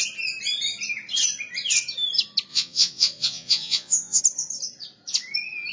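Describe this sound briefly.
Sunbird (kolibri ninja) singing.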